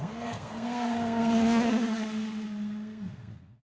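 Ford Puma Rally1 car's turbocharged four-cylinder engine held at high, steady revs as it drives past, swelling to a peak about halfway through and then fading out abruptly near the end.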